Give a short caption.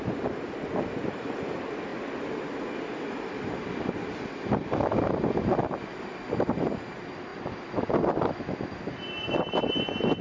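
Moscow Metro 81-717/714 train running out of an underground station, its wheels and motors rumbling on the track with louder surges as the cars pass.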